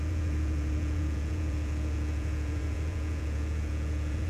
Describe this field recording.
This is the biggest dump of Belgium. Here is a station, dealing with biogas.